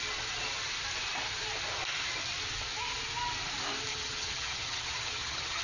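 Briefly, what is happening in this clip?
Chopped onion, curry leaves and coriander sizzling steadily in hot oil in a kadhai, the onion frying until it turns reddish.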